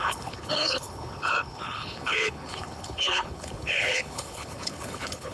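Spirit box scanning through radio stations: short choppy bursts of broken radio voice and noise from its small speaker, about one a second, stopping a little after four seconds in.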